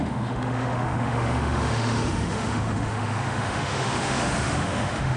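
2008 Dodge Challenger SRT8's 6.1-litre HEMI V8 running at low speed with a steady deep note, and road noise rising toward the end as the car rolls past.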